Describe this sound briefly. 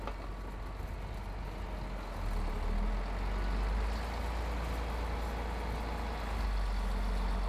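Caterpillar D6D crawler's six-cylinder diesel engine running steadily under load as it pulls an 8-furrow mounted plough.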